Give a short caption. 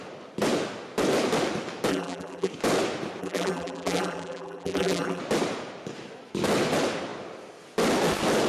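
Fireworks display of F2-class fireworks.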